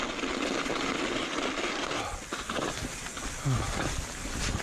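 Mountain bike tyres rolling and crunching over snow, a steady noisy crunch, with knocks and rattles from the bike over bumps in the second half.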